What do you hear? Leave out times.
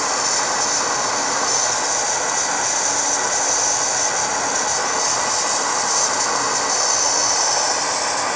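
SuperFlow flow bench fans drawing a steady rush of air through the exhaust port of a ported 12-valve Cummins cylinder head at 0.100 in valve lift, with a whistle in it. The airflow is turbulent and unsettled at this lift, which the tester hears as the port stuttering.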